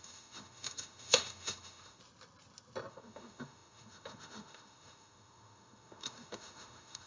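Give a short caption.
Chef's knife sawing through a toasted-bread sandwich on a ceramic plate: scattered crisp crunches and scrapes with a few sharp clicks.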